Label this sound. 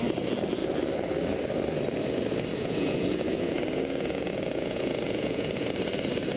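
motorcycle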